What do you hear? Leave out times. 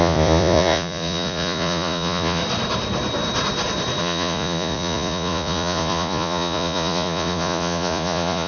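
Three-truck Shay geared steam locomotive hauling open narrow-gauge passenger cars upgrade.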